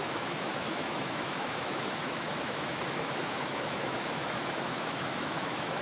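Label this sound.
noise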